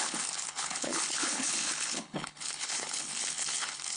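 Plastic wrappers of individually wrapped menstrual pads crinkling and rustling as hands dig through a tightly packed box of them, with a short lull about one and a half seconds in and a sharp tap near the end.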